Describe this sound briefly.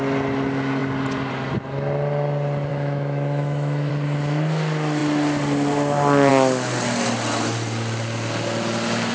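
Extra 330 aerobatic plane's piston engine and propeller droning as it flies past low.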